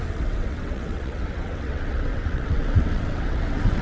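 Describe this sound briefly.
City street traffic, with cars driving past.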